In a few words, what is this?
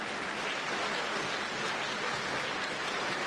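audience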